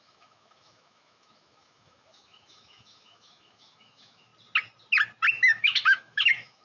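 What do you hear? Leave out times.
Olive-winged bulbul singing: two short phrases of about six quick notes each.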